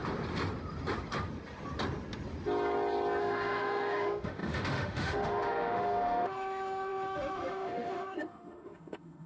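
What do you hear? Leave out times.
A diesel freight locomotive crashes through a tractor-trailer at a level crossing.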